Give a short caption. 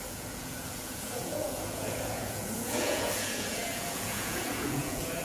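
Indistinct voices of people talking in the background over a steady hiss, with a few brief knocks.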